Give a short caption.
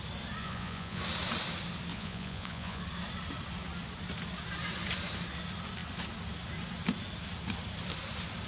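Insects chirping in short, high, repeated pulses, in little groups, over a steady low hum.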